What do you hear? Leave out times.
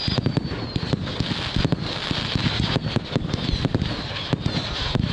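Aerial fireworks display: a dense, continuous run of bangs and crackling bursts, with a few high whistles that fall in pitch.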